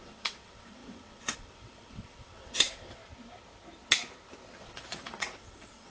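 Hoof nippers cutting through the flared hoof wall: about seven sharp snaps at irregular intervals, the loudest a little under three and about four seconds in.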